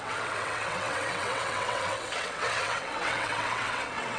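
Tractor diesel engine pulling hard under load up a muddy slope. It gets louder as the tractor comes close about a quarter second in, and its note dips slightly a little past halfway.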